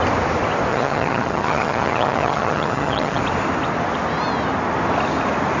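Steady outdoor background noise, an even wash with no distinct events, with a few faint short high chirps scattered through it.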